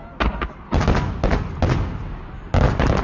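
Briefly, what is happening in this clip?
Aerial fireworks shells bursting in quick succession.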